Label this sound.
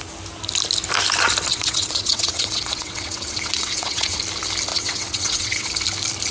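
shaken bottle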